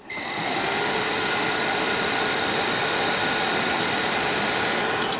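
xTool F2 Ultra laser engraver running a MOPA infrared fiber-laser engraving job on a stainless steel tag. A steady hiss with several high, steady whining tones starts just under half a second in; the whine stops about four and a half seconds in and the hiss cuts off suddenly a second later.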